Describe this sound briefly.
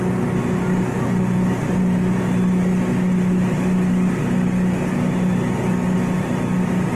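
Sawdust grinding machines and their cyclone blowers running steadily, a loud constant mechanical hum with a strong low drone.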